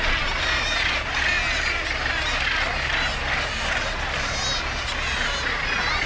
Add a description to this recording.
Gannet colony soundscape ... RSPB Bempton Cliffs ... gannet calls and flight calls ... kittiwake calls ... open lavalier mics on T bar on fishing landing net pole ... warm ... sunny morning ...